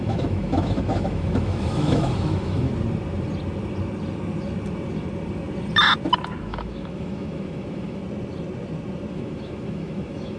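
Fire apparatus diesel engines idling as a steady low rumble, with one short, loud, high-pitched blast about five and a half seconds in.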